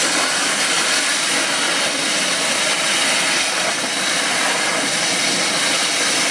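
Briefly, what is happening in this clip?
Steady roaring hiss of a pressurised gas fire being fought with fire hoses, with water spray from the nozzles.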